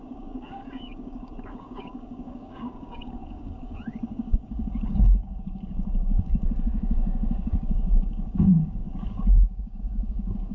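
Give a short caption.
Underwater sound around humpback whales: a steady low rumbling hum.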